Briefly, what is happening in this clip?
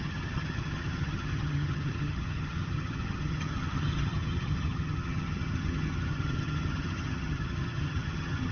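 Motorcycle engines running steadily while riding in a group, the rider's own bike mixed with the engines of the motorcycles around it, over a steady low rumble.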